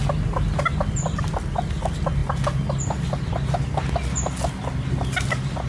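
Chickens clucking in a quick, steady series of short clucks, about five a second, over a steady low hum.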